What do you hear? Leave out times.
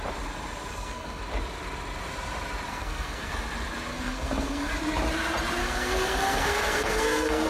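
Konan Railway Series 7000 electric train, ex-Tokyu 7000, pulling away from the station.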